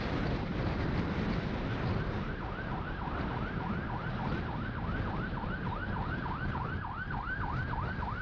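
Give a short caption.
Ambulance siren yelping.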